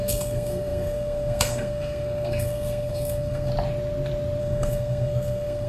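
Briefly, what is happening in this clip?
Close-miked eating sounds: a few short sharp clicks from a plastic fork picking at food on a plate and from chewing. A steady high-pitched tone runs underneath throughout.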